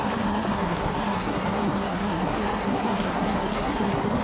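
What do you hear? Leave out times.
Steady background noise with a low hum, like air conditioning in a small room. Faint scratches of a marker pen writing on a whiteboard come through a few times.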